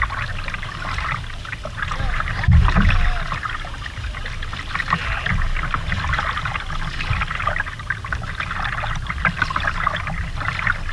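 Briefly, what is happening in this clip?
Kayak being paddled: water splashing and trickling off the double-bladed paddle with each stroke and lapping at the plastic hull.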